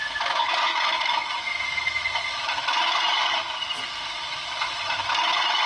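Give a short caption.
Sound-fitted OO gauge Class 37 model: an ESU LokSound V4 decoder plays a South West Digital recording of the English Electric 12CSVT diesel idling, through the model's small speaker. It is thin.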